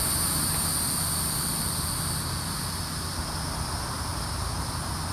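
Insects, such as crickets or cicadas, giving a steady high-pitched drone; the highest part drops away about two seconds in, over a low steady background rumble.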